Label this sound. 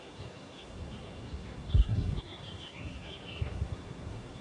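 songbird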